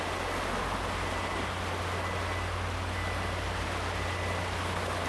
Polska - Intrusion
Waves at Stogi beach, disturbed by the constant hum of the nearby cargo terminal
Gdańsk, Poland, 14 October